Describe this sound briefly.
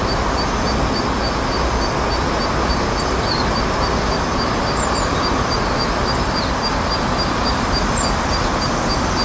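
Steady outdoor rushing noise.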